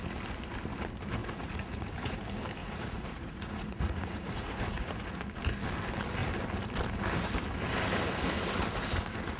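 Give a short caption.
Close-up rustling and crinkling of a dried-flower arrangement (dried eucalyptus, dried filler sprays and an artificial rose) being handled and stroked by fingers. It makes a continuous, soft, crackly rustle full of small ticks.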